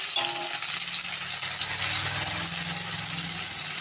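Fish steaks shallow-frying in hot oil in a kadai, with a steady sizzle.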